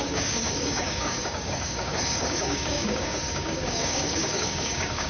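Steady hiss and mechanical hum of hospital bedside equipment, with a faint steady tone and high hiss that swells and fades every second or two.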